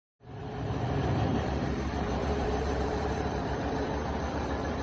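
Large multi-cylinder diesel engine running steadily, heard close up in its engine room. The sound cuts in about half a second in.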